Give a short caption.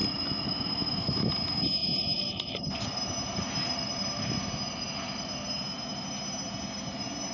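Freight cars of a manifest train rolling slowly through a curve of yard track, their wheels squealing in a steady high tone over a low rumble.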